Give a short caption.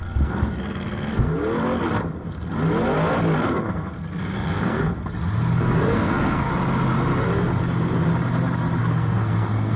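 Demolition derby car's swapped-in engine heard from inside the cab.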